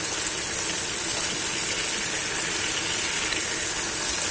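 Sliced tomatoes, previously frozen, and green peppers sizzling steadily in oil in a frying pan.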